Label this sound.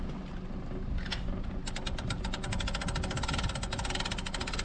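car engine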